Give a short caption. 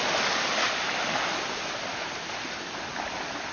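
Ocean surf.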